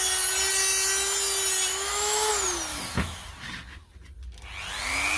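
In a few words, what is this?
rotary tool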